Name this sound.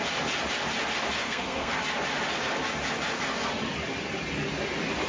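blow dryer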